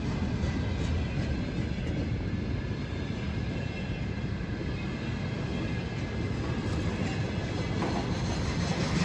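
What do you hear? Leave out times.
Freight wagons rolling past close by: a steady rumble of steel wheels on the rails.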